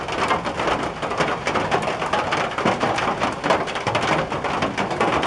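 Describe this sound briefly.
Rain drumming steadily on a tin roof: a dense, even patter of countless drops on the metal.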